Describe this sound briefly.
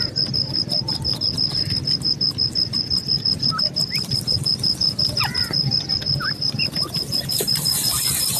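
A cricket trilling steadily in a fast pulsing rhythm, high-pitched and unbroken.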